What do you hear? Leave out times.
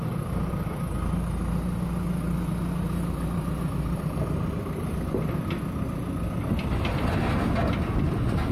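JCB backhoe loader's diesel engine running steadily.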